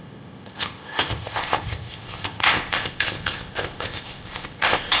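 Tarot cards being shuffled by hand: an irregular run of soft card snaps and rustles, starting about a second in and loudest near the end.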